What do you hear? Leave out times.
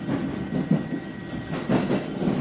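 Aichi Loop Railway 2000 series electric train heard from inside the passenger car.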